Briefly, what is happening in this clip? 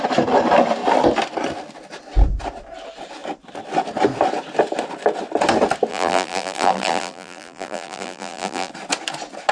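Handling noise from a plastic catch container rubbing and crinkling under a tractor engine's fuel sediment bowl, with small clicks and taps as the bowl is undone.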